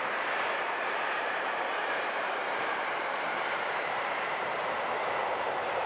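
Freight wagons (covered vans and tank cars) of a long goods train rolling past: a steady, even noise of steel wheels running on the rails.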